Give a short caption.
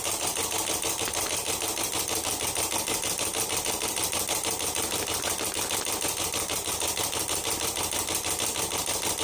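Small DC motor running steadily, driving a crank-and-syringe linkage that pushes a bar magnet back and forth inside a copper coil, with a fast continuous clicking rattle from the mechanism.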